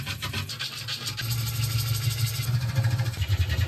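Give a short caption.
Wood lathe turning a large, rough bowl blank while a gouge cuts into it: a fast, even rhythm of knocking cuts over the low hum of the spinning lathe.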